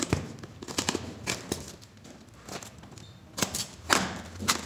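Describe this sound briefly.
Scissors cutting through a taped cardboard shipping box and the cardboard flaps being pulled open: a string of irregular snips, crackles and scrapes.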